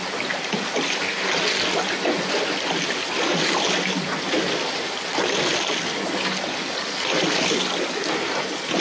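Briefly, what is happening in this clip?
Fishing boat at sea: a steady low hum under the noise of water and wind.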